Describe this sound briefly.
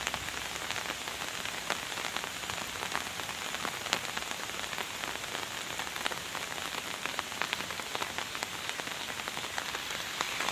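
Steady rain falling on floodwater and foliage, a constant hiss dotted with many individual drop hits.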